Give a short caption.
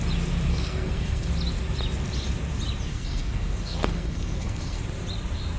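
Outdoor background noise: a steady low rumble with scattered faint clicks and a few short, high chirps.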